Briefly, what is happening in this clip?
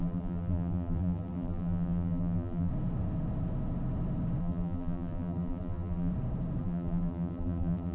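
Helicopter running steadily: a constant low drone with several steady whining tones on top.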